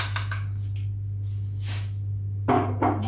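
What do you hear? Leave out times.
A spoon stirring in a small glass bowl of sour cream and mustard.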